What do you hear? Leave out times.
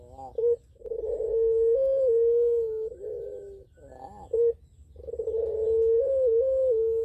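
Puter pelung, a long-voiced strain of Barbary dove, cooing.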